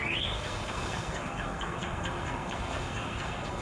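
Birdsong in the background: a rising whistle at the start, then a quick series of faint high chips, about four a second.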